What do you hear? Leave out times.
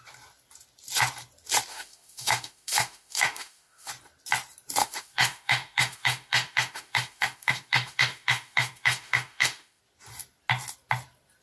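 Large kitchen knife chopping green onions finely on a wooden cutting board.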